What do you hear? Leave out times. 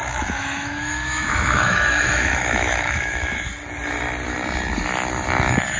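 SAB Kraken 700 electric RC helicopter flying 3D aerobatics: the whine and whoosh of its main and tail rotors rise and fall in pitch over and over as it swoops and changes load.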